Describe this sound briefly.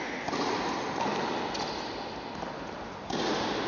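Tennis ball struck back and forth in a baseline rally.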